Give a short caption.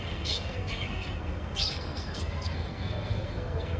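Brown shrike singing a varied run of short chirps and upswept whistled notes, scattered unevenly, over a steady low background rumble.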